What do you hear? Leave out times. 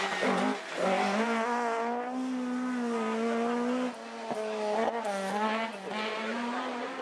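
Rally car engines revving hard through corners, one car after another, the pitch climbing and dropping repeatedly as the drivers lift off and change gear.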